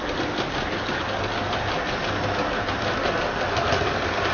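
Hornby Class 395 Javelin model train running along the track toward the camera: a steady motor hum with wheel noise and scattered light clicks, growing louder as it nears.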